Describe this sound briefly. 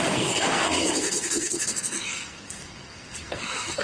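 Soft 10B graphite pencil shading on paper: quick back-and-forth scratching strokes.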